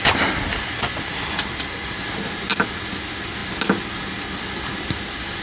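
Steady quiet hiss with a handful of sharp, light clicks from hands working the 3D printer's LCD control knob and handling paper. The two loudest clicks come about a second apart near the middle.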